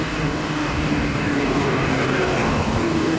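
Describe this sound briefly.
Cars driving past on the road one after another.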